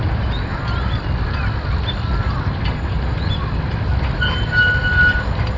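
Small narrow-gauge steam locomotive running past with a low rumble, and one short blast of its whistle, a steady high note about a second long, near the end.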